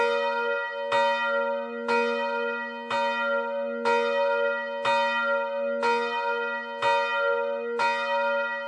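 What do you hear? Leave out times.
A swinging church bell ringing alone: a 350 kg, 85 cm bell cast by Rudolf Perner of Passau in 2009, tuned to b' (B-flat). Its clapper strikes at a steady, even pace, and the deep hum of each stroke rings on under the next.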